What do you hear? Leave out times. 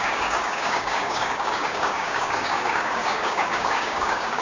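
Audience in a hall applauding steadily for a long stretch.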